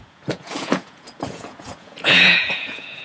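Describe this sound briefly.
Rummaging through clutter on a floor: several short knocks and rustles as things are moved about.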